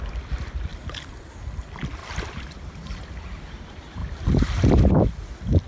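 Wind rumbling on the microphone, uneven and gusty, with a louder burst about four and a half seconds in.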